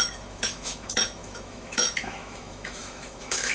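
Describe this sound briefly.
Chopsticks clicking and tapping against dishes and a pan while eating: scattered sharp clicks at uneven intervals, a few of them briefly ringing.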